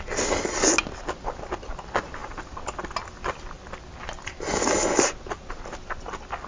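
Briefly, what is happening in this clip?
Close-miked slurping and chewing of spicy instant ramyeon noodles.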